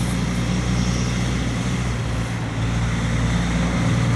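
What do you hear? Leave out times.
Heavy diesel truck engine running with a low, steady hum.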